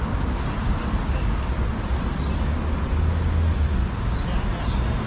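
City boulevard ambience: a steady low rumble of traffic, with small birds in the trees giving short, high chirps again and again.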